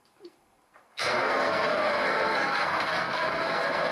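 A machine motor starts abruptly about a second in and runs steadily and loudly for a few seconds, after a few faint clicks.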